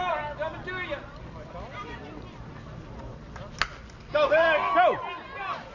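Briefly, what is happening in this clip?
A crowd of parents and children at a youth softball game shouting and cheering, many voices overlapping, after a quieter stretch of scattered talk.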